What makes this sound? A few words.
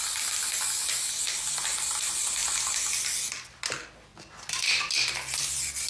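spray paint can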